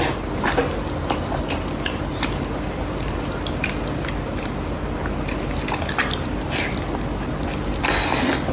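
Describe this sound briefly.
Close-up mouth sounds of someone eating soft braised fatty pork belly: wet chewing with short, irregular smacks and clicks as the meat is bitten and chewed. A faint steady hum runs underneath.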